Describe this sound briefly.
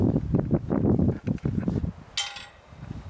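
Metallic clicks and clinks of a Ruger American .30-06 bolt-action rifle's bolt being worked between shots.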